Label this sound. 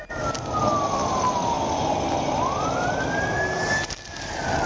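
siren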